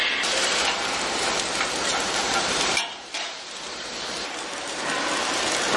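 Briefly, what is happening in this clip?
Factory machinery running.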